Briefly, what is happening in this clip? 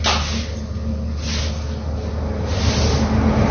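Engine of a tiller rig running with a steady low hum.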